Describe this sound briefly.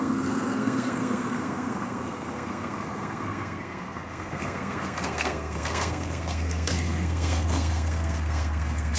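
Peterbilt 320 McNeilus Meridian front-loader garbage truck running.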